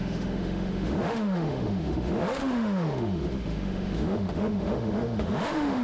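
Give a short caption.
BMW S1000RR's inline-four engine.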